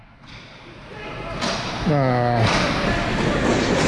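Inline hockey play in a large hall: two sharp clacks of stick and puck, about a second and a half and nearly three seconds in, with a man's drawn-out shout of "ah" between them, over noise from the game that grows louder.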